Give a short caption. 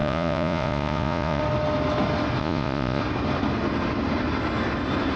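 Pakistan Railways GEU-40 diesel-electric locomotive standing close by with its engine running, a steady loud rumble with several constant whine tones.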